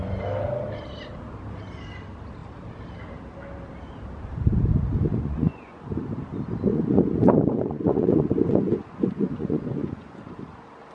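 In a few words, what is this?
wind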